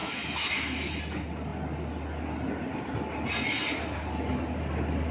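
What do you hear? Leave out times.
WAP-4 electric locomotive and its passenger coaches rolling past close by: a steady low rumble of wheels on rail.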